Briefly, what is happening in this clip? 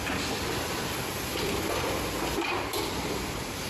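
Automatic rigid box making machine running.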